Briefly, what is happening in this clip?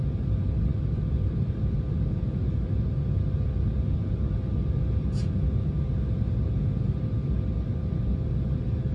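Steady cabin noise inside an Embraer E170 jetliner in descent: a low, even rumble of engines and airflow with a few faint steady hums running through it.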